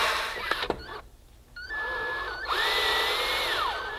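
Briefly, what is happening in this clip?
Cordless drill driving 3-inch screws through a metal mounting plate into a wooden door jamb.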